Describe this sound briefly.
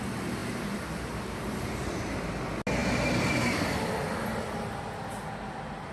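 City bus diesel engines running and pulling away amid street traffic.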